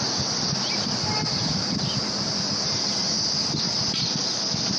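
Outdoor ambience: a steady high-pitched drone with a few faint short chirps and light low bumps.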